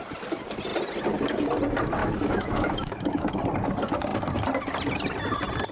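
Skiers boarding a packed ropeway cabin: a dense, continuous clatter of knocks and clicks from ski boots, skis and poles against the cabin's metal floor and railings, with the rustle of jackets and backpacks. A thin high tone sounds briefly near the end.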